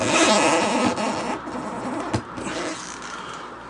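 Metal rod being forced through a tight hole drilled in a cork float body: cork scraping and squeaking against the rod, loudest in the first second or so, with a sharp knock a little over two seconds in.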